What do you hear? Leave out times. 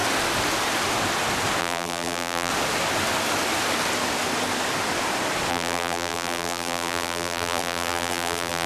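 Shallow mountain river rapids: water rushing and churning over boulders in a steady rush.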